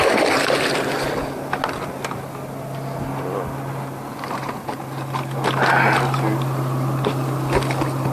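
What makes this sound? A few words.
trolling motor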